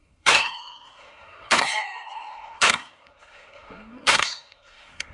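HK G36C 5.56 mm rifle firing four single shots about a second apart. The first two shots are followed by a ringing clang of hit steel targets.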